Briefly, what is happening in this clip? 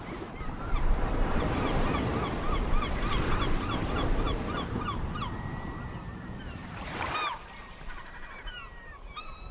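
Waves breaking and washing ashore, rising and falling in surges.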